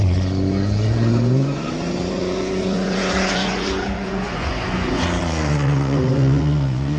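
Ram pickup truck's engine held at high revs through a burnout, its rear tyres spinning on the asphalt. The engine pitch climbs about one and a half seconds in, holds, dips briefly about five and a half seconds in and climbs again.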